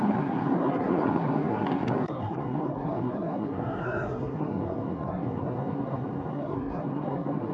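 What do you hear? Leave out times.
Steady rushing cabin noise of an Oman Air jet airliner in flight, the engines and airflow heard from inside the cabin.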